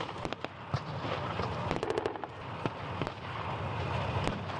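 Gunfire from rifles and machine guns loaded with blanks: scattered single shots at irregular intervals, and a short rapid burst about two seconds in, over a steady background din.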